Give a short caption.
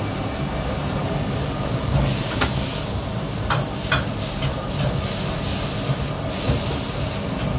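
Restaurant kitchen noise.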